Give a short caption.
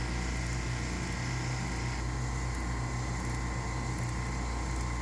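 Steady, loud drone of the running compressors on a Hill Phoenix refrigeration rack, with a deep even hum. Faint clicks of a ratcheting wrench being worked on a compressor fitting sound through it.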